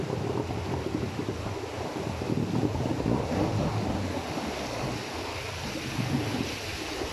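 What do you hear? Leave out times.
Motor longboat on a river: rushing rapids water and wind on the microphone.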